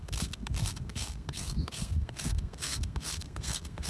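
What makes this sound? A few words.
bark scraping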